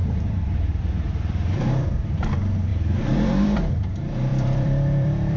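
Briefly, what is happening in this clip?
Polaris RZR 900 side-by-side's twin-cylinder engine revving up and down over and over as it is driven hard along a dirt and mud trail.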